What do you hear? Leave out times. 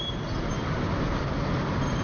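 Steady road-traffic noise from a busy city boulevard.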